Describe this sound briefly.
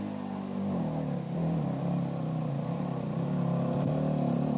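Enduro dirt bike engine pulling up a steep hill climb, its pitch rising and falling as the rider works the throttle, growing louder as the bike comes closer.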